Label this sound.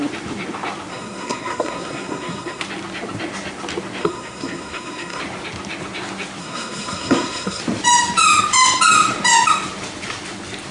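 puppy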